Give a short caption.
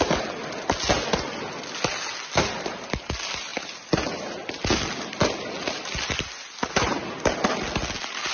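Fireworks going off at close range: a rapid, irregular barrage of bangs and crackling that comes in waves with short lulls between them.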